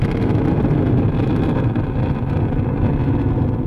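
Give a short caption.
Ariane 5 rocket at lift-off, its Vulcain core engine and two solid rocket boosters roaring continuously with scattered crackle.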